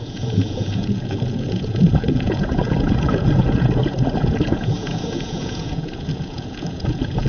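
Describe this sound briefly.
Scuba diver's regulator breathing heard underwater.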